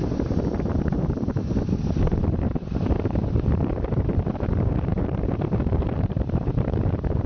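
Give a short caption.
Car driving down a winding mountain road, with road and engine noise and wind rushing on the microphone.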